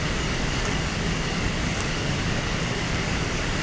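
Steady faint hiss of room tone and recording noise, with two faint short high ticks about one and two seconds in.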